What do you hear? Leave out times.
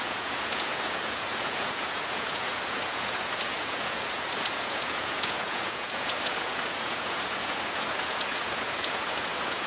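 Heavy rain falling steadily, an even hiss with scattered drop ticks. A thin, steady high whine sits behind it.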